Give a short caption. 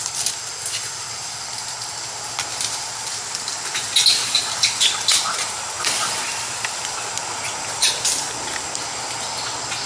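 Forest canopy ambience: insects droning steadily, with scattered short snaps and rustles of twigs and leaves as monkeys climb through the branches.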